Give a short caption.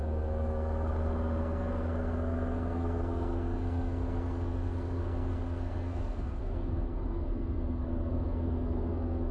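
Inside the cabin of a VW Beetle, its air-cooled 2054cc stroker flat-four on dual Weber IDF 44 carburettors pulls with a slowly rising pitch, holds a steady cruise.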